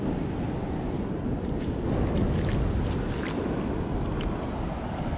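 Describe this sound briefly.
Ocean surf washing up the beach with wind buffeting the microphone, a steady rushing noise.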